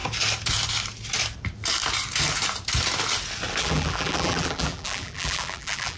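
Small plastic zip-top bags of diamond painting drills crinkling and rustling in irregular handfuls as they are picked up and shuffled around by hand.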